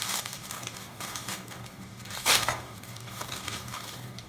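Grey plastic mailing bag being torn open and crinkled by hand, an irregular run of crackles with one louder burst about two and a half seconds in.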